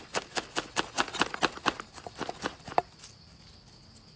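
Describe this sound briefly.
A steel meat cleaver chops garlic and other aromatics on a round wooden chopping block.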